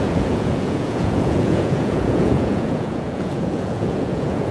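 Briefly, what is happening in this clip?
Heavy surf breaking and washing over jetty rocks, with strong wind buffeting the microphone.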